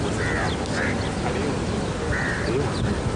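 A bird giving three short, harsh calls over steady outdoor background noise, with a few low thumps near the end.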